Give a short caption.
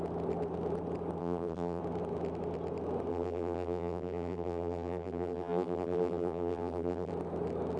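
Bombardier Dash 8-Q400 turboprop engines and propellers droning steadily, heard from inside the passenger cabin, with a constant low hum under the noise.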